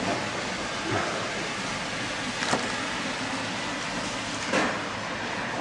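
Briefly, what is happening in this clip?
Handling noise of a motherboard being lifted out of a steel PC tower case.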